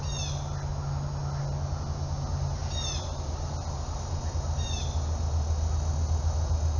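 Three short, high, falling animal calls, about two seconds apart, over a steady low hum.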